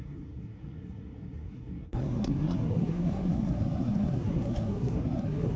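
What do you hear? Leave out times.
Boeing 777-300ER engines heard from inside the economy cabin as the jet climbs out after takeoff: a steady low rumble.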